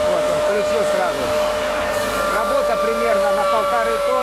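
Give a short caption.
Rotary hay cutter with an 11 kW motor running at full speed: a loud, steady high whine from the spinning knife rotor.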